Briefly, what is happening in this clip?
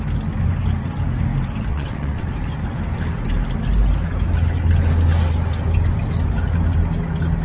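Engine oil trickling and dripping from a loosened spin-on oil filter into a drain pan, over a steady low rumble.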